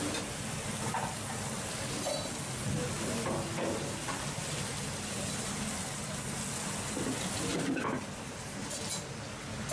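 Sauced pork sizzling steadily on a hot cast-iron plate, with scattered clinks and knocks of metal pans and utensils and a louder clatter about seven and a half seconds in.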